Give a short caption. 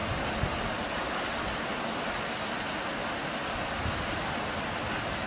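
Steady rushing noise of flowing river water.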